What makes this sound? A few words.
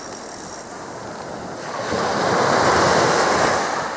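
waves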